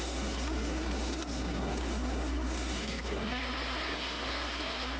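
Steady hiss with a constant low hum, the background noise of the room and recording during a pause in speech; the hiss changes character for the last two seconds or so.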